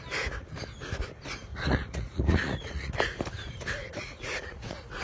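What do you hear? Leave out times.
A child panting hard while running with a phone in her hand, with footsteps and the knocks and rumble of the phone being jostled. There are short breathy vocal sounds between the breaths.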